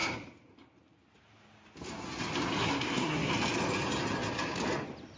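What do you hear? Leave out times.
A padlock and latch clicking and knocking as they are undone.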